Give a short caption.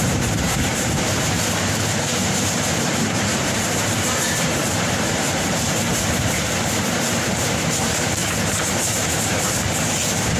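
Pencil rubbing and scratching on a paper pad as a drawing is sketched, over a steady background noise.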